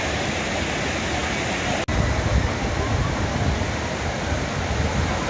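Waterfall: rushing water as a steady noise. There is a sudden brief break about two seconds in, after which the noise has more low rumble.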